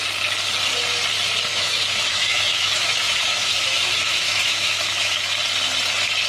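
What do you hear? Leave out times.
Chicken pieces searing in hot oil in a cast iron pot, sizzling steadily as they are turned over with tongs.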